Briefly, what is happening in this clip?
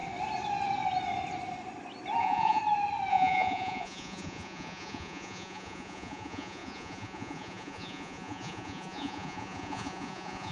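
Emergency vehicle siren: three falling sweeps in a row, each jumping up and sliding down.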